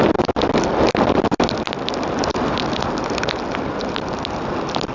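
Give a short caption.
Wind rushing over a motorcycle-mounted action camera's microphone while riding in the rain, with many sharp ticks of raindrops striking the camera housing.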